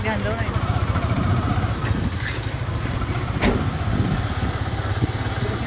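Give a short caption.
Vehicle engines running with a steady low hum, motorcycles among them, while people talk in the background.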